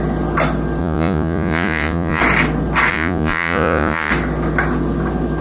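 Table knife scraping butter across a slice of bread in a run of short spreading strokes, about two a second, faint over a steady low hum.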